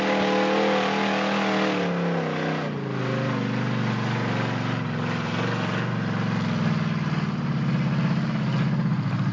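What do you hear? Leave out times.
The engine of a lifted 1976 Chevy pickup on 46-inch Baja Claw tyres revs up and down several times as it churns through a muddy pond.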